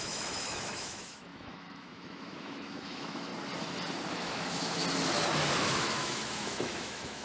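Engine and propeller drone of an E-2D Hawkeye's twin turboprops. The level dips about a second in, then swells to a peak around five seconds in as the aircraft comes by, and fades again.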